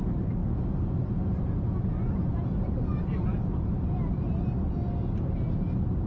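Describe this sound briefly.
Steady cabin noise inside a Boeing 747-400 in flight: a loud, even rumble of engines and airflow, heaviest in the low end. Faint passenger voices lie underneath.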